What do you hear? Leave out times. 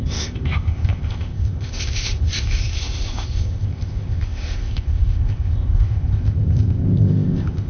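Close-up eating sounds: chewing, with a plastic fork scraping in a takeout bowl, and a few low hummed 'mm' sounds. A parked car's engine runs with a steady low rumble underneath.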